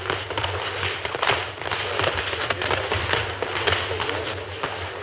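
Sparring boxers' gloves landing punches and their feet scuffing and shuffling on the ring canvas, an irregular quick run of slaps and thuds.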